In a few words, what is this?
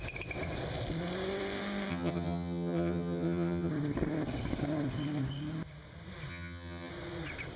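rally car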